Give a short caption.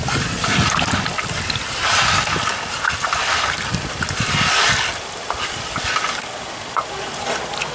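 Wooden spoon stirring a steaming stainless-steel saucepan of sodium hydroxide dissolving in water, with a soft sizzling bubble and occasional light clicks of the spoon against the pan. The lye's exothermic dissolving is heating the water toward the boil.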